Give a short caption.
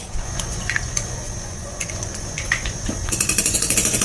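Metal fork and utensils clinking and scraping against steel cooking pans, in scattered knocks and clicks.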